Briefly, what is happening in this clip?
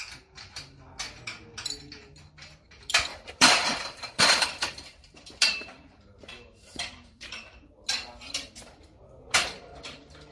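A series of irregular sharp knocks and clinks, several of them ringing briefly like metal.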